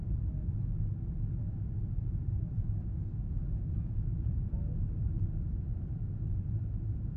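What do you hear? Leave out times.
Steady cabin rumble of an ANA Boeing 777-200 airliner in flight: engine and airflow noise heard from inside the passenger cabin, low and even, with no sharp events.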